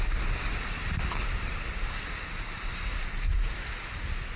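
Whitewater rushing and crashing around an oar raft running a big rapid, with wind buffeting the microphone. Two sharp knocks, one about a second in and one near the end.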